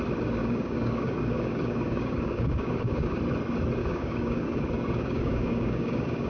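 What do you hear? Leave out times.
A steady machine hum, with a few short, low rumbles breaking in.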